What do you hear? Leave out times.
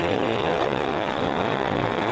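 Two junior dragsters' single-cylinder engines at full throttle on a pass down the drag strip, a steady drone that sinks a little in pitch and fades slightly as the cars pull away.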